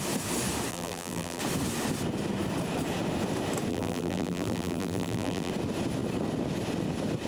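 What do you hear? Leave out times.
Train running on the rails: a loud, steady rumble.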